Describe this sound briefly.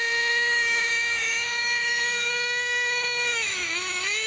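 Small nitro engine of a radio-controlled monster truck running at high revs, a steady high buzz.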